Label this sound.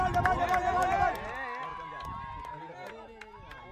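people shouting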